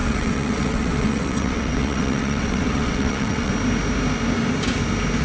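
Steady hum and hiss of a 1 kW handheld fiber laser welding machine standing by, its aiming beam on but not yet welding. Two faint clicks, one about one and a half seconds in and one near the end.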